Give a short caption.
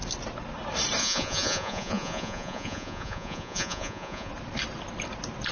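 Close-miked chewing and biting of a fried chicken leg piece.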